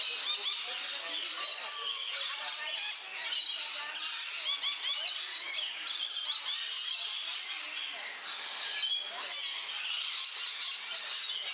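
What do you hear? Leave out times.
Many lories screeching and chattering at once, a dense, shrill, unbroken din of overlapping short calls.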